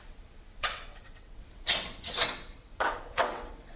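Air spring of a DT Swiss Single Shot 2 OPM suspension fork pushed out against its Smalley retaining ring and back into the upper tube, making about six short sliding clunks. It is a check that the ring sits correctly in its groove.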